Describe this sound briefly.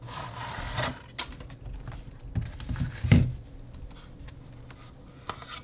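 Cardboard packaging and a hard plastic lightstick being handled: scraping and rubbing as the lightstick is slid out of its box tray and its plastic stand pulled free, with scattered clicks and knocks in irregular bursts.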